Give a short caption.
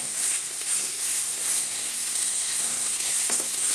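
Clam meat roast sizzling in coconut oil in a nonstick frying pan while a wooden spatula stirs it: a steady high hiss with scattered scrapes and taps of the spatula against the pan.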